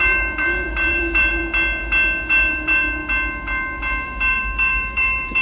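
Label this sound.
crossing bell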